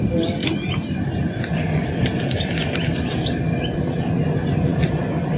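Steady high-pitched drone of insects on a riverbank, over a low rumbling background, with a few sharp small clicks from fishing tackle being handled.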